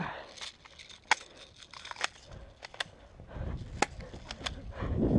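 Sharp clicks and snaps from a spring-powered airsoft pistol being handled, cocked and fired, several spaced out over a few seconds. A louder low rumble of movement on the microphone builds near the end.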